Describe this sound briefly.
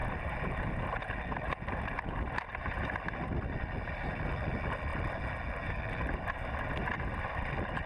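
Downhill mountain bike rolling fast down a rough dirt trail: a steady rush of wind on the camera microphone over the rumble of the tyres, with scattered clicks and knocks from the bike on the rough ground.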